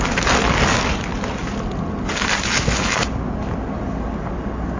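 Plastic courier mailer bag crinkling and rustling as a boxed gimbal is pulled out of it, with a few louder crackles around two and a half seconds in and one sharp crackle a bit after three seconds.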